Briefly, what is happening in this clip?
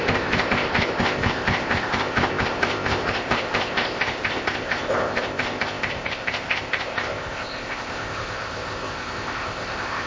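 Large mobile crane's diesel engine running under load.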